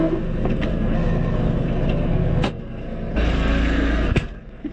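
Kubota B2650 tractor's three-cylinder diesel engine running; its steady hum breaks up a moment in. Sharp clicks come about a second in and again midway. A louder rumbling stretch of about a second late on ends in a further click.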